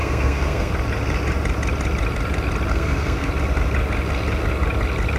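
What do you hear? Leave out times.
Antique farm tractor engines running steadily under load while pulling plows through a field.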